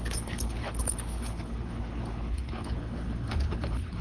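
A dog's collar tags jingling lightly, in scattered short metallic clinks.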